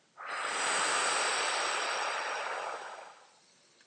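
A long audible exhale close to a clip-on microphone: a rush of breath that swells quickly and fades out over about three seconds.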